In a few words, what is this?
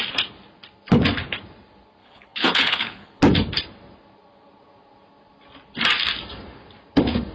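bang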